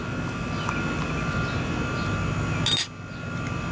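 A metal spoon clinks once, sharply and with a brief ring, against a dish about three seconds in, over a steady low hiss.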